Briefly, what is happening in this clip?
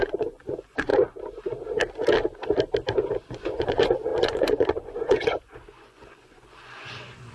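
Handling noise.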